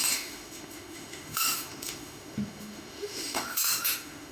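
A metal spoon clinking against a small stainless steel bowl: a few sharp, brief clinks, with a quick cluster near the end.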